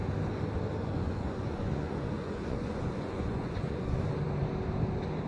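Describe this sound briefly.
Wind rush on the microphone of a moving motorcycle, over the low steady drone of engine and tyres on the highway.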